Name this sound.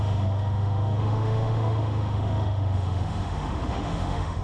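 UTV engine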